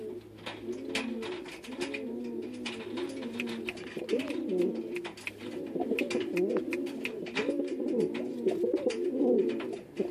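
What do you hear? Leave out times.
Domestic pigeon cooing over and over, a fast run of rolling, overlapping coos from a bird circling and bowing in display and squaring up to a hand. Frequent sharp clicks and taps sound through the cooing as it scuffles against the hand.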